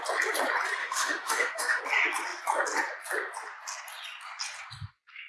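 Audience applauding, the clapping thinning out and dying away about five seconds in, followed by a brief low thump.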